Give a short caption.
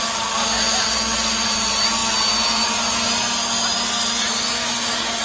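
Small multirotor drone hovering, its motors and propellers giving a steady hum of several tones.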